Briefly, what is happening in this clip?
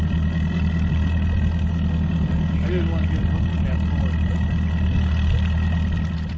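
Mercury outboard motor running steadily at trolling speed, a constant low drone with a faint high whine over it.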